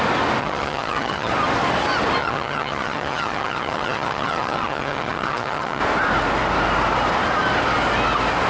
R. do Ouro, Porto, Portugal - Early morning in the Douro
This recording was captures in the early morning (6am) by the side of the Douro river, between the cities of Porto and Vila Nova de Gaia.